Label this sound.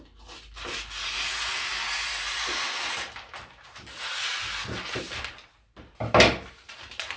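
wrapping paper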